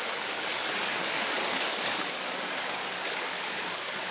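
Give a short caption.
Sea surf washing over shoreline rocks.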